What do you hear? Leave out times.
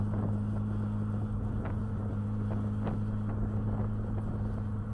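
A car engine, the Bonneville Jetta's modified 2.0-litre turbocharged four-cylinder, runs at a steady speed as the car rolls slowly forward.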